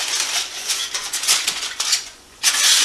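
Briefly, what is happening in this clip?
Aluminium foil crinkling and rustling as it is peeled off a hot baking dish.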